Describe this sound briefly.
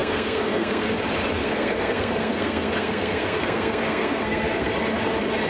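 Freight train of tank cars and autorack cars rolling steadily past: continuous rumble and rattle of steel wheels on the rails, with a few sharp clicks along the way.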